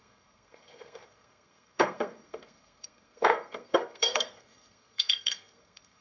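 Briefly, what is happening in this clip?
Metal parts clinking and tapping as a piston and its steel wrist pin are handled on a workbench.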